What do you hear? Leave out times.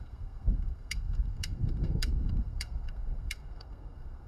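Some twenty sharp clicks of a long-nosed piezo utility lighter's igniter, pressed again and again at irregular intervals while trying to light a methylated spirit stove burner.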